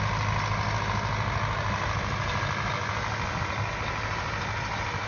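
Engine running steadily with a low, even drone.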